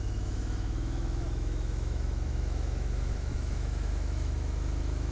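Motorcycle engine running steadily at a cruising pace, with wind rushing over the microphone.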